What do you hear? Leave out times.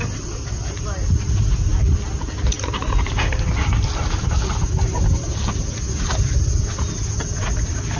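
Outdoor ambience: a steady high drone of insects over a constant low rumble, with faint sounds of a dog moving about.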